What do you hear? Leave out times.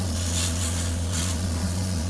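Operating-theatre equipment.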